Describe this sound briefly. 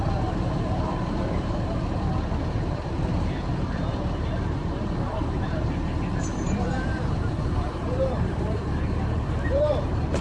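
Street ambience: a steady low rumble of an idling vehicle or nearby traffic.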